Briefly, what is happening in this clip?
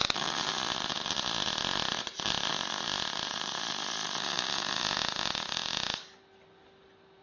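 Electric arc welding: two short crackling bursts, a few stuttering starts.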